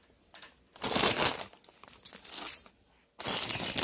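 Plastic salad-kit bag crinkling as it is handled, in two bursts: one starting about a second in and lasting nearly two seconds, another starting a little after three seconds.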